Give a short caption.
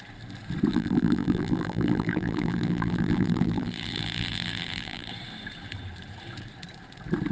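Scuba diver breathing through a regulator underwater.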